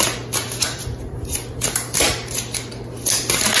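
Tarot cards being handled and shuffled: a run of quick papery flicks and taps, coming thickest near the end.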